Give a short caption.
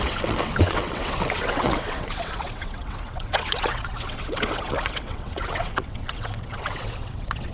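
Lake water lapping and sloshing right at a camera held at the surface, over a steady low rumble.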